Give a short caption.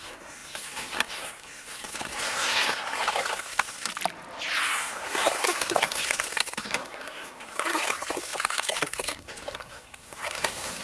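Hands crumbling dry sand-cement chunks in a plastic basin with a soft, gritty crunch.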